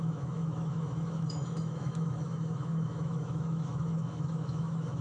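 Steady low mechanical hum over a constant noisy background, with a few faint high ticks about one and a half seconds in.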